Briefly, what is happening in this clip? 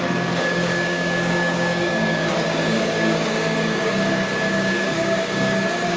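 Cordless stick vacuum cleaner running steadily, with a constant motor whine over rushing air.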